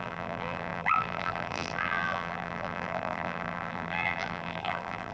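A dog barking and yipping in a few short, high-pitched calls, the loudest and sharpest about half a second in.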